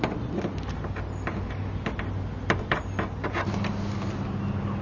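Scattered light clicks and taps of tools and mounting hardware being handled on the van's sheet-metal roof, over a low steady hum.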